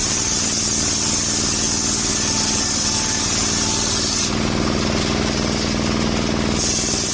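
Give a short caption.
Large sawmill circular saw running steadily under its drive's hum while ripping a coconut-wood plank, with a high hiss from the cut. The sound changes abruptly several times.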